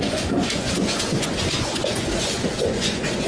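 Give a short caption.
Young puppy's claws clicking and scratching on a hard plank floor as it walks unsteadily, with a few short puppy whimpers mixed in.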